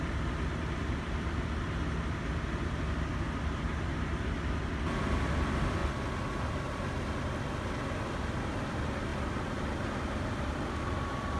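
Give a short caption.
Vehicle engine running steadily.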